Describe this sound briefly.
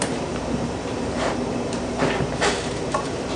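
Slotted metal spatula sliding under cookies and scraping on a metal baking sheet: a few faint scrapes and light clicks at irregular moments, over a steady low background hum.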